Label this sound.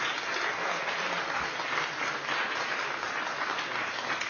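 applause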